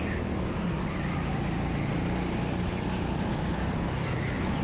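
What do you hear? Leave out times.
A 9 hp rental kart engine running at race pace, its pitch wavering with the throttle.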